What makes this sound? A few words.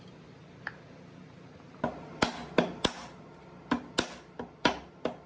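knocking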